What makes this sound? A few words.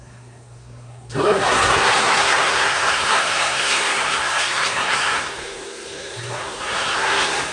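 hand dryer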